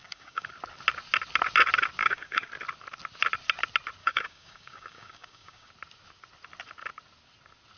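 Baitcasting reel clicking in quick, irregular runs while a hooked fish is played on the line. The clicks are dense for the first half and thin out to a few faint ones after about four and a half seconds.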